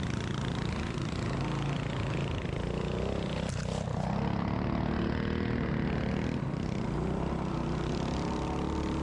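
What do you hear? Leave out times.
Small minibike engine running hard, its pitch rising and falling again and again as the throttle is opened and eased off.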